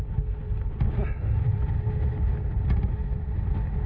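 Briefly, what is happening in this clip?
Motorcycle engine running steadily under way on a dirt trail, with a constant low rumble and scattered knocks and rattles.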